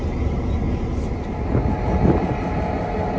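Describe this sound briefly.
Burlington Northern BN-1 diesel locomotive with its engine running, a dense steady rumble.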